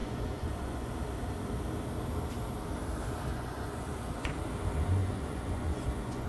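Steady rushing air-and-fan noise from the microsoldering bench, with a low rumble under it. A brief faint tick comes about two-thirds of the way through.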